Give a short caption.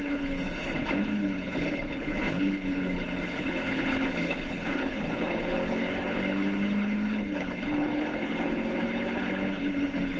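BMW 2002 race car's four-cylinder engine heard from inside the cabin, pulling hard with its pitch climbing through the gears and dropping at each change, with brief up-and-down blips between. It is being short-shifted to spare an engine that is overheating.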